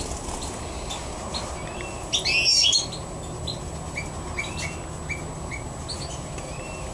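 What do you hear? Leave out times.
Eurasian bullfinches in a cage giving many short, soft piping call notes, over a steady low hum.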